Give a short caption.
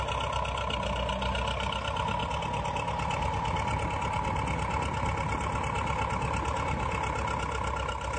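BEML BD80 crawler bulldozer's diesel engine running steadily while the machine pushes silt with its blade.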